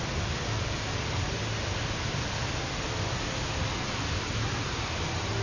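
Tall indoor waterfall, Jewel Changi's Rain Vortex, pouring from an opening in a glass dome into a pool below: a steady, even rush of falling water.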